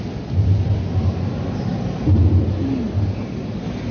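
A muffled, boomy amplified voice echoing around a large metal-roofed hall, heard mostly as a low rumble that comes and goes in syllable-like pulses.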